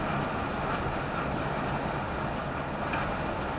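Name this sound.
truck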